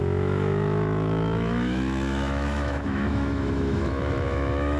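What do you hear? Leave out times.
Yamaha MT-03's 321cc parallel-twin engine through an SC-Project full exhaust, heard while riding. The engine pitch climbs and drops again and again as the bike accelerates, shifts and backs off.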